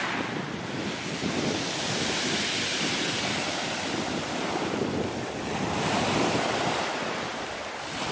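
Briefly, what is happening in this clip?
Small sea waves breaking and washing over a pebble beach.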